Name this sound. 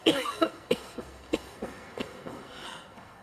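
cough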